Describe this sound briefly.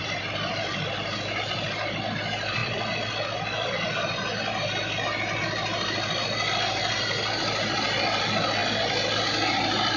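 Mahindra Novo 605 4×4 tractor's diesel engine running steadily under load as it pulls a Jagatjit super seeder through rice stubble, with the seeder's rotor working the soil.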